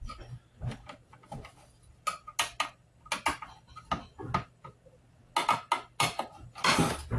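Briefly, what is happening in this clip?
Small metal clicks and taps of a screwdriver and parts being handled on an open metal power-supply case.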